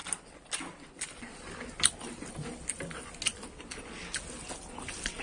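A person eating rice and egg curry by hand: open-mouthed chewing with sharp, wet lip smacks at irregular intervals, the loudest about one and a half seconds in, along with fingers squelching the food on the plate.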